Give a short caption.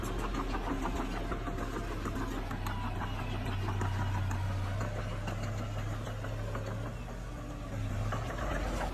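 Small crawler bulldozer's diesel engine running under load as it pushes soil, with a dense clatter, its note and loudness shifting a few times as the load changes.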